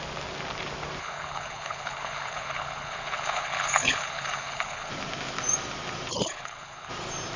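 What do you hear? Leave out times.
Compact SUV rolling slowly over a frosty gravel driveway, its engine a faint steady low hum under light crunching of tyres on gravel.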